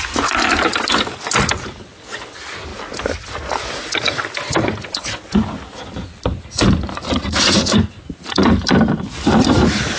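Irregular plastic knocks and scrapes as the round hatch lid on a sit-on-top kayak's deck is twisted open, with rustling as a hand rummages in the hatch's fabric storage bag.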